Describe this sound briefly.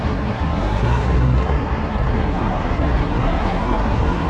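Street traffic: motor vehicles passing close by.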